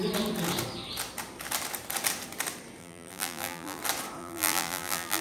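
GAN 11 Air 3x3 speed cube being turned fast during a timed solve: its plastic layers make quick, irregular flurries of clicking and clacking.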